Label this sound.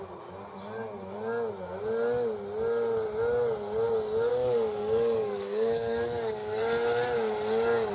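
RC airplane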